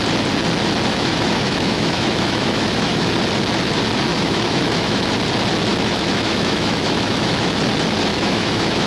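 Steady, even hiss with no distinct sounds in it: the background noise of an old video recording.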